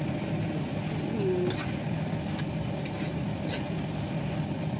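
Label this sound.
spoon and pan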